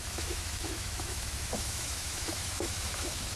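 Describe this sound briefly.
Spice paste sizzling in a metal frying pan while a wooden spatula stirs it.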